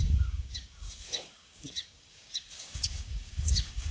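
Small birds chirping: short, high chirps repeating every half second or so, over a low rumble that fades out about a second in and returns about three seconds in.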